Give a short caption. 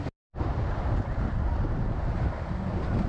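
Small sea waves breaking and washing up a sandy beach, a steady surf with wind rumbling on the microphone.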